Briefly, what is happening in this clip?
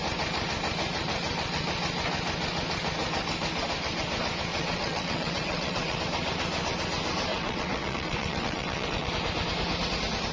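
Band sawmill running, its drive engine beating fast and evenly.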